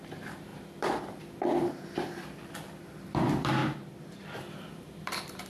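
Plastic spatula scraping thick quince paste out of a plastic tub and plopping it onto a tart base: a handful of short scrapes and soft knocks, the loudest a little past halfway.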